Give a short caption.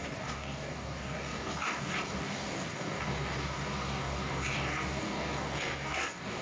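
Sany SY60C tracked mini excavator running, its diesel engine note steady but shifting with load as the machine slews and works its boom.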